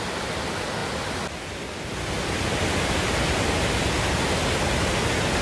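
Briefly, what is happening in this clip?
A waterfall splashing into a shallow rocky pool: a loud, steady rush of falling water.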